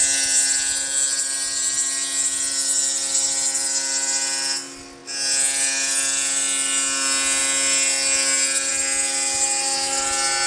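Table saw running with a dado blade, cutting a rabbet along the edge of a plywood panel: a steady motor tone with cutting hiss, which drops out briefly about halfway through and stops near the end.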